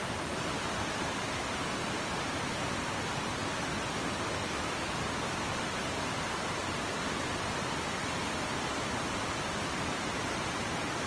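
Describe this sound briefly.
Whitewater of the Russian River Falls rushing over rock ledges: a steady, unbroken rush of water noise.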